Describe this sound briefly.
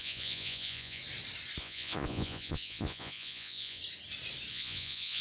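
A flock of aviary siskins (Spinus finches: black-headed, hooded, red and related species) twittering and singing together in a dense, continuous chorus of high trills and chirps.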